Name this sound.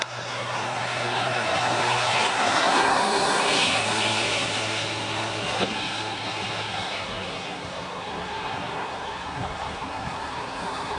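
bus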